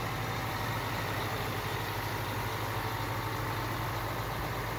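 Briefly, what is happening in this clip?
2005 Claas Jaguar 870 self-propelled forage harvester's diesel engine idling steadily.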